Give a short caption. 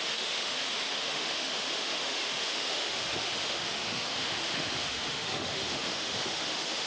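Heavy rain from a summer squall pouring steadily onto a paved square, an even hiss without a break.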